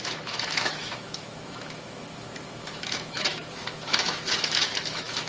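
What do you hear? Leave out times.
Chocolate chips clicking and rattling as a hand grabs them up by the handful, in three short bursts of quick clicks.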